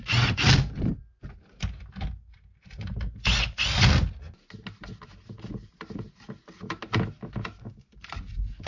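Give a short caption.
Plastic housing of a Challenge electric hedge trimmer being handled and set down on a workbench, giving irregular clunks, knocks and clicks as it is screwed back together with a screwdriver.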